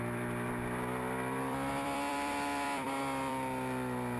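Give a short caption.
Suzuki SV650's V-twin engine running hard on track. The revs rise and fall with throttle and gear changes.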